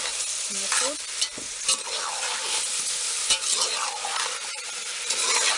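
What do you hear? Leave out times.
Sliced eggplant sizzling as it fries with onion and spices in a stainless-steel pot, while a metal spoon stirs it with repeated sharp clanks and scrapes against the pot.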